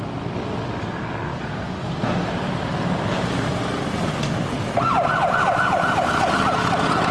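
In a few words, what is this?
motorcycle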